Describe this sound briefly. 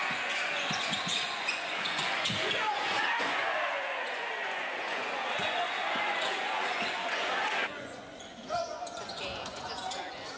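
Live basketball game sound in school gyms: the ball bouncing on the hardwood court over voices and crowd noise.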